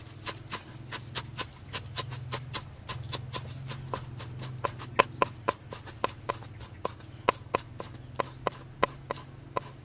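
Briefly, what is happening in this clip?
Cleaver chopping green onions on a round wooden chopping block.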